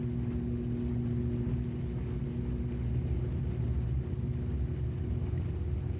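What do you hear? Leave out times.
ATR 72-500's Pratt & Whitney PW127 turboprop engines and six-blade propellers going to takeoff power, heard from inside the cabin.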